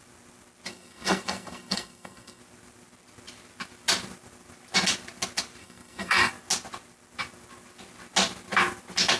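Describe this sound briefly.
Irregular small clicks, taps and scrapes of hands working on a snare drum's metal hoop and tension rods while changing its head. A few longer scraping stretches and some sharper single knocks come in between.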